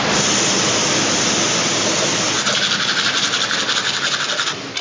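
Teeth being brushed with a toothbrush: quick, rhythmic scrubbing strokes, several a second, starting about two and a half seconds in after a steady hiss.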